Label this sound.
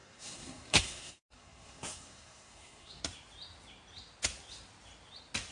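chopping tool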